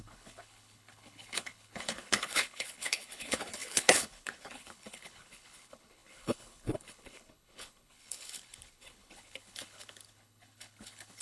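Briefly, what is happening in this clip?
Cardboard toy box and packaging being handled and cleared off a table: rustling, scraping and light knocks.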